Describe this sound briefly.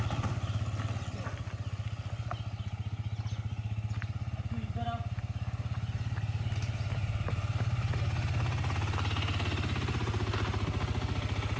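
Single-cylinder engine of a KTM RC sport bike idling steadily after being push-started, because it would not start on its electric starter.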